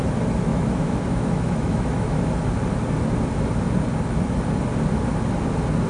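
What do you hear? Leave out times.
Steady low rumbling noise that holds at one level without change throughout.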